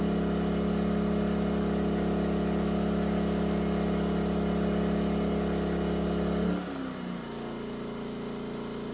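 Yamaha EF2000iS inverter generator's small single-cylinder four-stroke engine running steadily on propane; about six and a half seconds in its speed drops over half a second and it settles into a lower, slightly quieter run.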